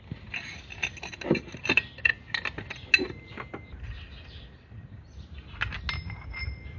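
Metal tools clinking and rattling as a socket and extension are worked on the serpentine belt tensioner bolt and the tensioner assembly is lifted out, with a few short, thin ringing notes near the middle and end.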